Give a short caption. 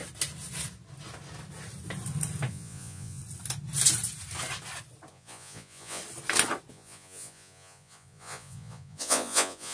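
Peel-and-stick paper wallpaper sheets crackling and crinkling as the backing is peeled and the sheet is pressed onto the wall.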